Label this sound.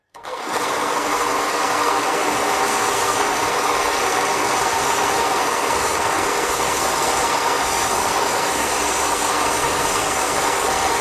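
angle grinder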